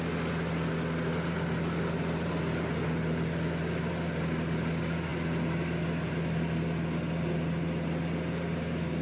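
Zoomlion EH100E rice combine harvester running steadily while cutting and threshing rice, a constant engine and machinery hum with no change in speed.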